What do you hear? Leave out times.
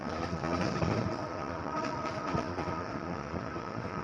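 Locomotive horn sounding long and steady as the express runs through a station without stopping.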